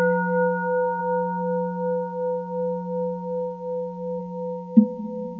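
A Tibetan singing bowl struck once, ringing with a low hum and several higher overtones that die away slowly with a wavering pulse. Near the end a second short strike sounds.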